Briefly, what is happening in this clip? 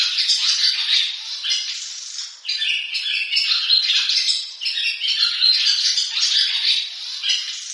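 Barn swallows twittering in a fast, dense chatter of chirps and warbles, broken by short pauses.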